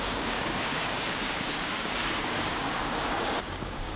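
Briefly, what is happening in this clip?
Chainsaw cutting through a storm-felled tree trunk.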